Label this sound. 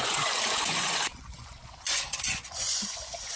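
water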